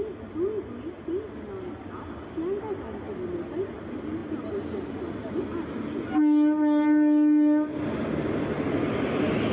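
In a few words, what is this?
freight train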